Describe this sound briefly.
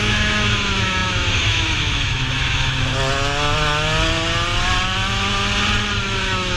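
Racing kart's two-stroke engine heard from on board.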